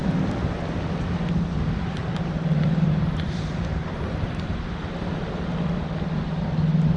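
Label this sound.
traffic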